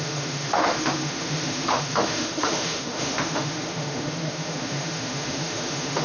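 Metal wok ladle clanking and scraping against a steel wok as chicken and mushrooms in sauce are stir-fried, with a few sharp knocks between about a half and three and a half seconds in and one more near the end. Underneath, a steady sizzle and the steady roar of the gas wok burner.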